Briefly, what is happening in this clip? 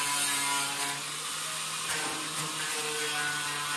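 Corded electric power tool running steadily as it scrubs rust off the tricycle's metal sidecar frame, with a constant motor hum under a harsh scraping hiss.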